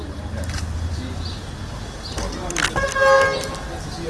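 A single short, steady horn toot about three seconds in, the loudest sound, over a low rumble and faint voices.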